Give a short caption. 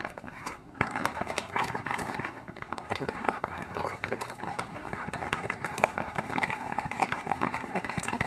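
Plastic spoon stirring rehydrated freeze-dried chicken curry inside its foil-lined pouch, with the pouch crinkling as it is held.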